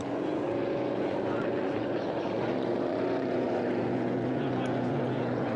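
A 6-litre displacement class ski race boat's engine running at speed, heard as a faint steady drone that rises slightly in pitch about halfway through.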